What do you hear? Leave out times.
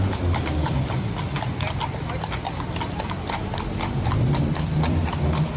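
Carriage horses' hooves clip-clopping on asphalt as horse-drawn carriages pass at a walk, a quick run of sharp strikes throughout. Underneath is a low, steady rumble of street traffic.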